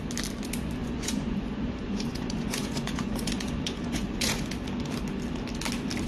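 Foil booster-pack wrapper crinkling as fingers work it open, in scattered small crackles and clicks.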